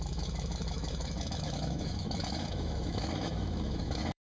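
Volvo Penta 5.7 GI V8 stern-drive engine running steadily, its exhaust exiting through Corsa Captain's Call side-exit thru-hull tips with a deep low rumble. It cuts off suddenly near the end.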